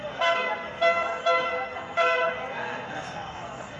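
Horn of an approaching train sounding four short blasts, a chord of several tones.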